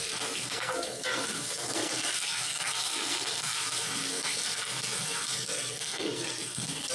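Sliced onions sizzling in hot oil in a metal kadai, a steady hiss, with a metal spatula stirring and scraping against the pan and a few sharp clicks, the clearest about a second in.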